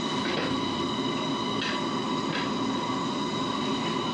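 Propane camp stove burner running under a cast-iron skillet: a steady rushing hiss, with a few light clicks over it, the last near the end.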